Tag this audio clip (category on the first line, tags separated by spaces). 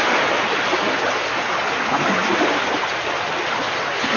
Soundscapes > Nature
Beach Waves Ocean Sea